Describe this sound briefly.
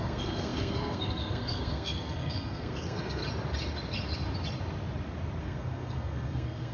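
Train moving along the tracks with a steady low rumble.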